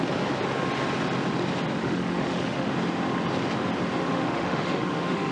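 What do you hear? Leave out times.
Rigid inflatable speedboat's outboard engine running at speed: a steady drone under a continuous rushing hiss.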